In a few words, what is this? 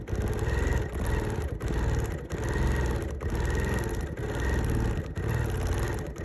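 sewing machine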